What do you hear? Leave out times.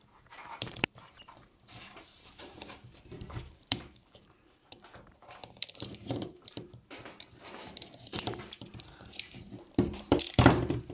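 A plastic slime tub being handled and unwrapped by hand: plastic crinkling and tearing, with many irregular knocks and taps of the tub and fingers on the tabletop.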